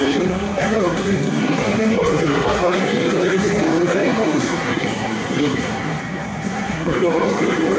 schio stazione bar
bar (schio stazione)